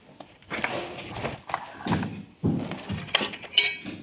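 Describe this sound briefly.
Irregular clinks, knocks and scraping as PPR pipes and fittings are handled at a socket-fusion heating tool.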